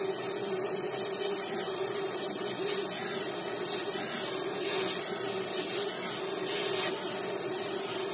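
Steady hissing noise with a faint hum underneath, unchanging in level.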